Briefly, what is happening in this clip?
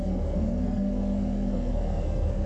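Fishing boat's engine running, a loud, steady, low drone.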